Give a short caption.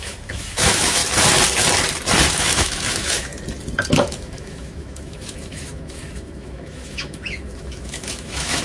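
Gloved hands pulling apart and tearing a yeast-risen, spongy tofu and wheat-gluten dough, with soft rustling of the thin plastic gloves.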